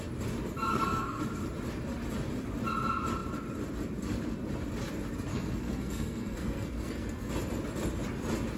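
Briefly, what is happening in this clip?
Vintage R1/9 subway car running through an underground station: a steady rumble and clatter of wheels on rail.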